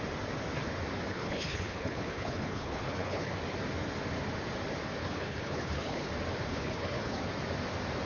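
Sea surf breaking on a beach: a steady, continuous wash of waves.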